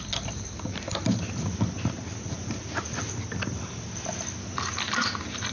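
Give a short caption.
Small clicks and knocks from handling the metal and plastic parts of a PA horn driver unit on a wooden table: its diaphragm and housing.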